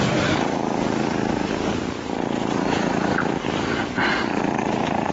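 Tabby kitten purring while being stroked, faint and steady in several long stretches with brief breaks between them.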